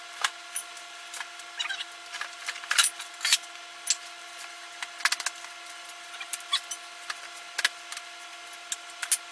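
Wooden sand-casting flasks (cope and drag) knocking and clattering, with sand scraping, as a sand mold is shaken out after an aluminum pour. There are irregular sharp knocks throughout, the loudest about three seconds in, over a steady hum.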